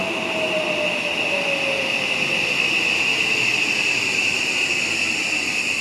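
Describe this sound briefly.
Odakyu 5000-series (5051F) electric train running through a station.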